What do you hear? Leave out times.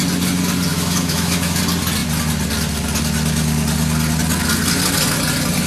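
Motor running loudly with a steady low engine drone.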